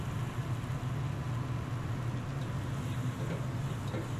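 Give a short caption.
Vegetables stir-frying in a wok over a gas wok burner: a steady low rumble from the burner under the sizzle.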